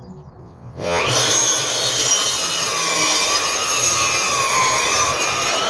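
Makita sliding mitre saw running and cutting through a timber sleeper. It starts about half a second in, runs steadily for about five seconds with its pitch sagging slightly under load, then cuts off sharply near the end.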